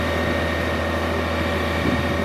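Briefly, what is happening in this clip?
Caterpillar 3126 diesel engine running with a steady high hydraulic whine as the Altec digger derrick's boom is raised.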